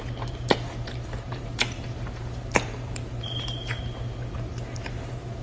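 A person biting and chewing a pickle close to the microphone: sharp crunches about a second apart, roughly a half, one and a half and two and a half seconds in, over a steady low hum.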